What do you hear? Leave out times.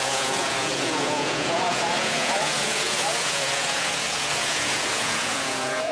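Grass track racing motorcycles running hard around the oval, a continuous loud drone of engines whose pitch rises and falls as the riders accelerate and back off through the bends.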